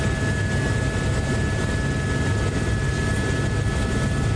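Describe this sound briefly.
Helicopter in flight heard from inside the cabin: a steady, loud drone of the rotor and engine, with several thin, steady whining tones above it.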